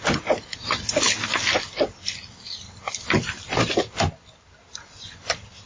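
A run of irregular light clicks and clacks of small hard objects being handled, with a sharper knock about three and a half seconds in.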